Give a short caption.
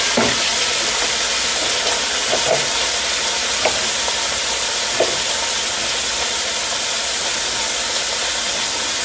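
Chopped celery, tomato and onion frying in oil in a sauté pan: a steady sizzle.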